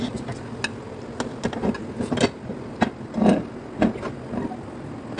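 Metal spoon scraping and knocking against a metal cooking pot and a glass serving platter as cooked rice is dished out: irregular clicks and taps, several of them sharp.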